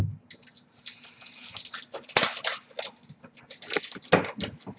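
Trading-card boxes and packs being handled: irregular crinkling and rustling broken by sharp snaps and knocks, loudest about two and a half and four seconds in.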